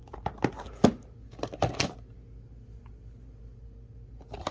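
Flat plastic stamp-set cases clicking and clattering as they are picked up and flipped through by hand. There is a quick run of clacks in the first two seconds and a couple more near the end.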